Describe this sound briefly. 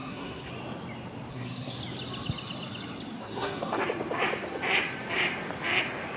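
Mallards quacking.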